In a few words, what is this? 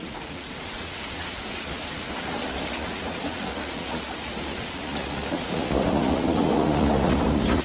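thunderstorm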